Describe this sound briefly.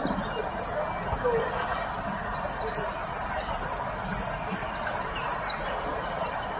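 Insects trilling: a faint, steady, high-pitched chirring that goes on without a break.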